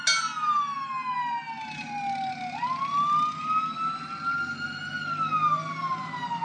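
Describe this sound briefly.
Fire apparatus siren wailing.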